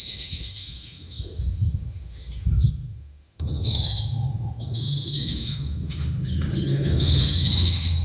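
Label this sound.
songbird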